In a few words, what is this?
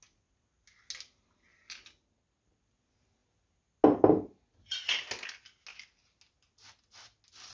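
spray can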